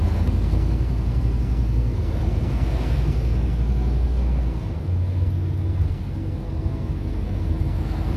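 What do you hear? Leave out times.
Scania N230UD OmniCity double-decker bus's diesel engine and ZF gearbox, heard from inside the passenger saloon as the bus drives through town. The engine note swells and eases several times with the throttle over a steady hum.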